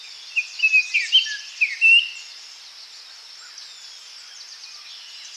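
Tropical forest ambience: birds chirping in a quick run of short calls about half a second in, over a steady high insect drone.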